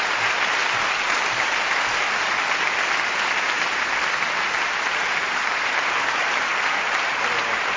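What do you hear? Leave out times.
Concert audience applauding steadily.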